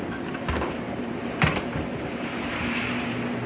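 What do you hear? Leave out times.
Heavy hurricane rain falling steadily as a dense hiss, with a steady low hum beneath it. A few sharp clicks and knocks come through.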